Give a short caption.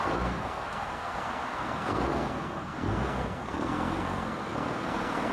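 Turbocharged Dodge Ram pickup accelerating hard from a pull-out.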